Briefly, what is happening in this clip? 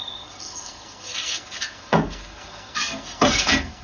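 Metal latch of a sandblasting cabinet door clicking open.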